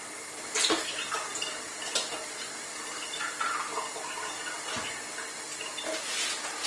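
Pork and vegetables stewing in their own juices under the lid of a kazan on a gas burner: a steady watery bubbling hiss, with a few sharp clicks, the loudest about half a second in.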